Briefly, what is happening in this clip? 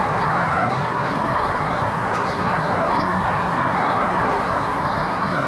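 Level-crossing warning bell ringing on and on while the barriers are down and the red lights flash, with birds chirping.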